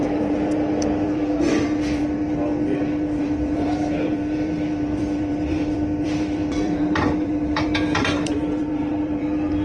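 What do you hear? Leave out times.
A steady electrical hum, one held low tone with a faint hiss under it.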